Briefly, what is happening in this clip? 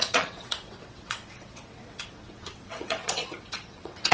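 Close-up eating sounds of bakso meatball soup: chewing and slurping broth, with a run of short sharp clicks and smacks.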